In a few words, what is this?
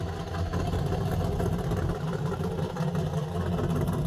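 car engine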